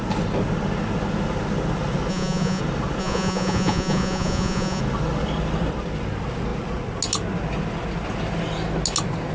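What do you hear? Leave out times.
Tracked excavator's diesel engine running steadily as the machine moves.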